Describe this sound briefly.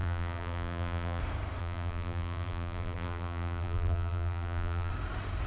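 KTM 390 Adventure's single-cylinder engine running steadily while riding, under a heavy low rumble.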